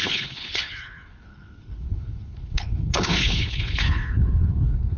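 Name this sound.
rifle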